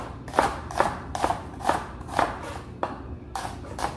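Chef's knife slicing a red onion into half moons on a wooden cutting board: a steady series of sharp knocks as the blade hits the board, about two cuts a second.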